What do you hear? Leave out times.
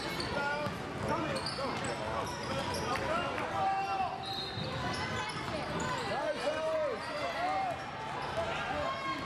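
Basketball being dribbled on a hardwood gym floor during a youth game, with steady overlapping voices of players, coaches and spectators.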